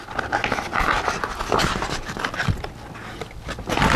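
Paper pages of a coloring and activity book rustling and flapping as they are leafed through, with a louder rustle about a second in and another near the end.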